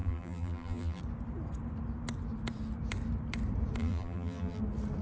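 French bulldogs making sharp clicks about twice a second from around two seconds in, over a steady low hum.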